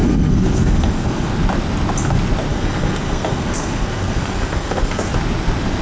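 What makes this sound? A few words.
thunderstorm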